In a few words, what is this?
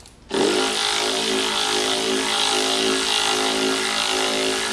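power tool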